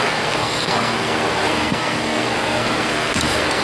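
A screwdriver prying the lid off a small can of valve grinding compound, with a couple of sharp clicks a little over three seconds in, over the steady hum of a shop fan.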